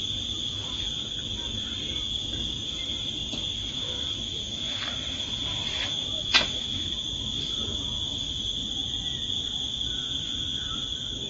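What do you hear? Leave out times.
Insects trilling in one steady, high, unbroken tone.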